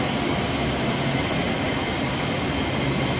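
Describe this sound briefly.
Electric train running, a steady rush of noise with faint high whines gliding in pitch.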